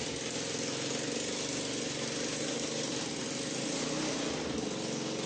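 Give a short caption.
Small engine of a homemade vehicle running steadily.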